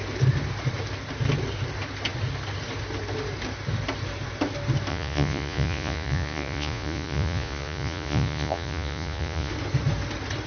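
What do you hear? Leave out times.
Steady rain with irregular drops tapping close by, and a pigeon cooing now and then through it.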